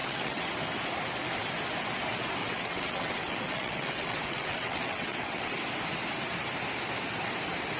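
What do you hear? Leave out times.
Rocky mountain stream rushing over boulders: a steady, even rush of water with no break.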